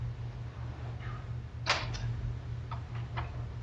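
Plastic clicks from a brick-built LEGO toy gun being handled: one sharp click about two seconds in, a second just after, then three lighter clicks. A steady low hum runs underneath.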